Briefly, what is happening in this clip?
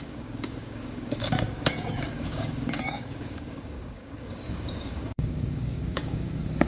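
Metal hand tools clinking and tapping in scattered, irregular knocks.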